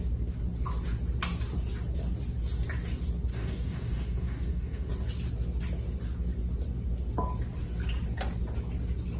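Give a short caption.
Raw chicken being turned by a gloved hand in apple cider vinegar and salt in a glass bowl: faint wet squishes, small splashes and light clicks, over a steady low hum.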